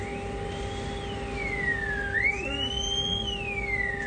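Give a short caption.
Bus running in traffic, heard from on board: a steady engine and road rumble with a constant hum.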